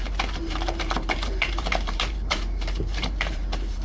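A deck of tarot cards being shuffled by hand: a quick, irregular run of card clicks and slaps, a few louder than the rest in the middle, over a steady low hum.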